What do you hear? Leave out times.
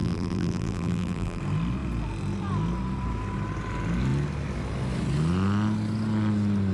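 Motor vehicle engines in road traffic.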